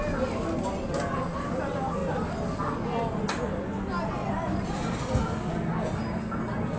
Soundscapes > Indoors
Seaside Penny Arcade Atmos
Field recording of the interior of a seaside end-of-the-pier slot machine amusement arcade.
ambience, amusements, arcade, atmos, field-recording, game, games, penny-pusher, pier, seaside, slot-machines